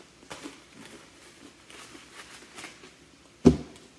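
Close-miked chewing of fried popcorn chicken: faint crunches and mouth clicks. Near the end comes a single sharp knock, the loudest sound here.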